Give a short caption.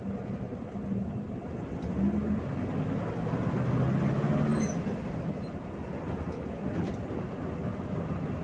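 Gas-converted PAZ 32054 bus's V8 engine pulling under load with road and body noise, heard from inside the passenger cabin.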